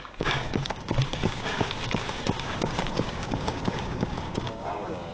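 Running footsteps of soldiers in combat boots on a packed dirt road, a steady beat of about three footfalls a second that turns loud about half a second in as the runners come close. Voices can be heard near the end.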